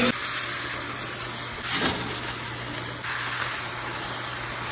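Pan of tomato, onion and cashew gravy simmering with a steady faint hiss, with one light knock about two seconds in.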